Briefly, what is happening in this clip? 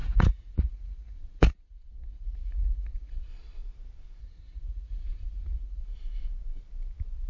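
Climbing noise picked up by a body-worn camera.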